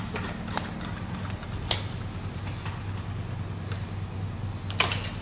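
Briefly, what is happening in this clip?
Plastic toys and building blocks knocking and clacking together now and then as they are handled.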